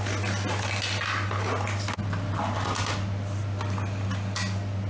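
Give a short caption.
Hands working inside the opened plastic casing of a computer UPS and pulling at its wiring.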